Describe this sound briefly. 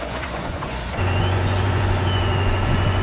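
Hitachi EX120 excavator's diesel engine running.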